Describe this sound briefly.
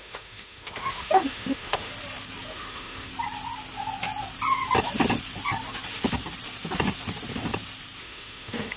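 Sliced onions sizzling in oil in a frying pan, with a spatula scraping and clicking against the pan.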